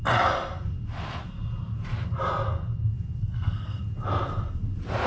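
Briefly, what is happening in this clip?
Close breathing of the person carrying the camera: a run of short breaths in and out over a low steady rumble.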